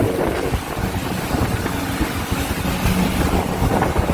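Yamaha 242S jet boat running at speed across a lake: a steady engine drone under the rush of water and spray from its wake.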